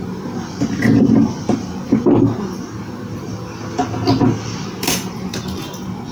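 Handling noises on a plywood shelf box: a few dull knocks and scrapes, the loudest about one and a half seconds in, and a sharp click near the end.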